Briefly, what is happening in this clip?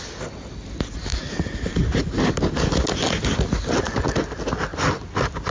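Cardboard box and its packing tape being cut and pried open with a small folding blade.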